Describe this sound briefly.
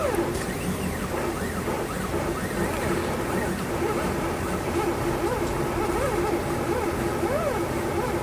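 Stepper motors of a GRBL-driven CNC laser engraver moving the axes through a raster job: faint whining tones that rise and fall in pitch over and over as the motors speed up and slow down, over a steady hum.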